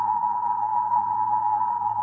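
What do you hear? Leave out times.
Emergency Alert System tones on a radio broadcast: three short, harsh bursts of SAME header data.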